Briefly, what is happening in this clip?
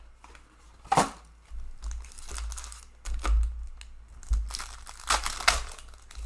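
Upper Deck Series Two hockey card box and its foil packs being torn open by hand: irregular ripping and crinkling of cardboard and foil wrappers.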